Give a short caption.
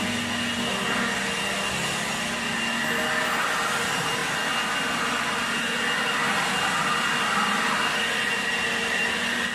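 Handheld leaf blower running steadily, a rush of air with a constant high whine.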